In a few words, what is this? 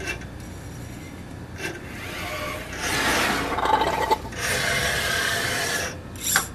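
lab robot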